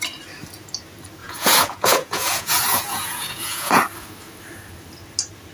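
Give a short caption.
Handfuls of finely chopped bottle gourd leaves rustling softly as they are scooped off a plastic tray and dropped into an aluminium bowl, with a hand brushing across the tray. Scattered short, crisp rustles.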